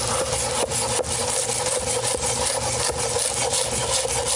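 Chef's knife chopping fresh parsley on a wooden cutting board: many short strokes of the blade knocking on the wood, over a steady low hum.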